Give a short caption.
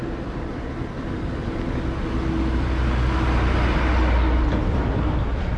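A single-decker bus coming along the road toward the listener.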